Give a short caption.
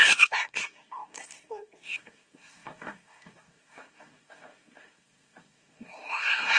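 A one-year-old baby laughing in repeated bursts of belly laughs and giggles.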